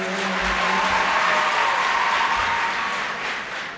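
Audience applauding, building in the first second, holding steady and dying away near the end.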